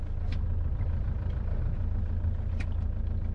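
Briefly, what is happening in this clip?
Rhea 750 Timonier motorboat's engine running steadily at low revs, a constant low hum, with a few sharp clicks and knocks now and then.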